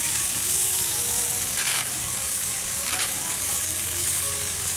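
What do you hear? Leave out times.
Bathua greens being cut by hand against a fixed boti blade: light, repeated clicks and snips as the stems are cut, with the leaves rustling over a steady hiss.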